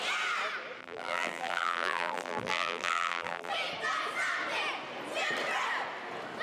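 A cheerleading squad shouting a cheer in unison, in short rhythmic phrases about once a second.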